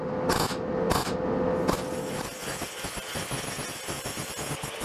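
MIG welder firing a handful of short welding bursts on a steel sheet-metal patch panel, about half a second apart, then an angle grinder grinding the steel steadily from about two seconds in.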